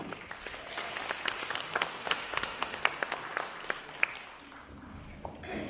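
Audience applauding, starting suddenly and dying away about four and a half seconds in.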